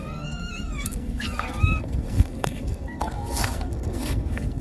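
Stray cats meowing: a long wavering meow in the first second, then shorter meows. About two seconds in come two sharp knocks as clay food bowls are set down on a stone ledge.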